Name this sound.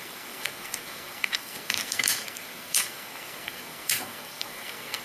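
screwdriver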